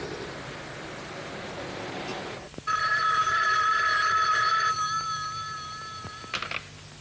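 A desk telephone rings once for about two seconds, starting about two and a half seconds in, then trails off more faintly. A couple of sharp clicks follow shortly after.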